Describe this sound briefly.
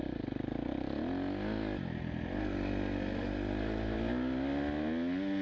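Dirt bike engine being ridden on a trail, its pitch rising and falling over and over as the throttle is opened and closed.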